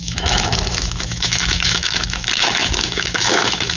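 A plastic trading-card pack wrapper being torn open and crinkled by hand: a dense run of crinkles that grows louder about two and a half seconds in.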